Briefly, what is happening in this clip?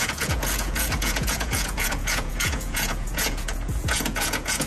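Fine-tooth ratchet wrench clicking rapidly as it turns the bolt of a COBB pitch stop mount on a Subaru STI, in quick runs with brief pauses.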